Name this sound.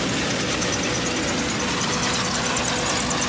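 combine harvester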